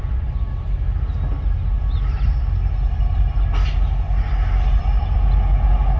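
Diesel locomotives 2011 and TR01 of a ballast train approaching under power, heard as a low rumble that grows steadily louder.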